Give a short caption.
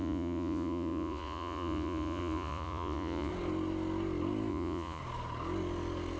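2017 KTM 250 EXC-F's single-cylinder four-stroke engine running under load on a trail ride, its pitch rising and falling with the throttle and gear changes.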